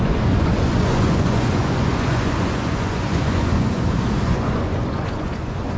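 Shallow surf washing over the sand in a steady rush of breaking foam.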